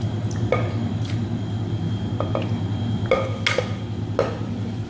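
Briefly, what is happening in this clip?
Wooden pestle knocking and a metal spoon clinking and scraping against the mortar as chilies, tomatoes and lime are bruised and tossed for papaya salad. The knocks come irregularly.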